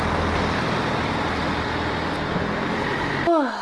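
Steady road-vehicle noise, a continuous rumble with no distinct events, that cuts off about three and a half seconds in.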